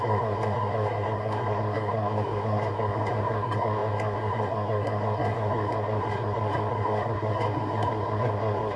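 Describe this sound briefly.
Fishing boat's engine running steadily under way, an unbroken drone with a low hum and a fixed higher whine.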